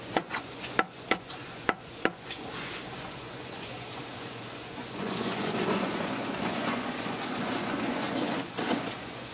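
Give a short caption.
Knife chopping steamed sundae and pork offal on a wooden cutting board.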